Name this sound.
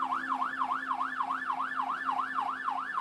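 police siren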